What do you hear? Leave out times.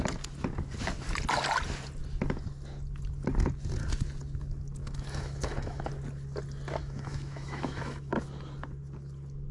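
Water splashing and sloshing as a hooked fish is played and scooped into a landing net beside a float tube, with irregular clicks and knocks of handling the rod and net.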